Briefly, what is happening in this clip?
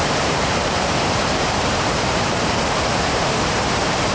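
Whitewater rapids of the Chenab River rushing over boulders: a steady, loud rush of water.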